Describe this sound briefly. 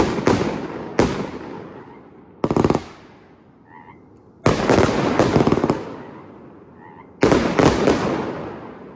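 Master Gold fireworks cake firing volleys of sharp bangs in quick succession.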